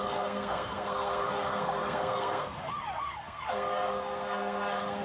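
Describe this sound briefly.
Ambulance sirens.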